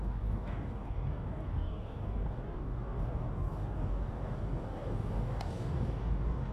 وادي قدوم 77 - Damascus Gate\Musrara
Walking from Damascus Gate to Musrara